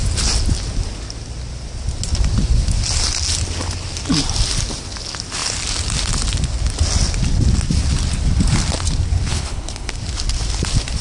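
Footsteps and rustling through dry fallen leaves and twigs on a forest floor, with scattered small cracks and crackles. A steady low rumble runs underneath.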